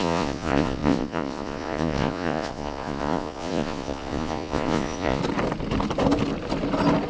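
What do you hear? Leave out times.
Mountain bike riding down a rocky, dusty trail: tyres crunching over loose stones and the bike rattling, with many quick knocks as it hits rocks.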